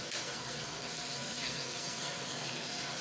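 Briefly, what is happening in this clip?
Mushrooms frying in oil in a hot frying pan.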